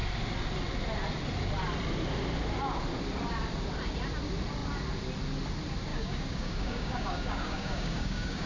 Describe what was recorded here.
In the alley, Vegetable vendors, traffic sound